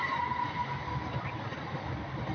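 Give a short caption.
A gas torch flame burning with a steady noise as filler rod is melted onto a radiator's filler neck.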